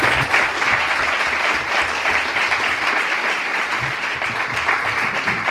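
Audience applauding steadily with dense clapping.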